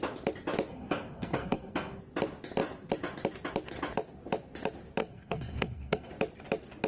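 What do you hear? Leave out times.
Wooden mallet striking a small metal chisel to punch the cut-outs of a hide shadow puppet laid on a wooden block.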